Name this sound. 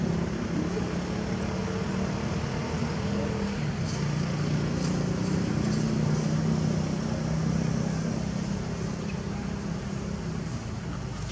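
background hum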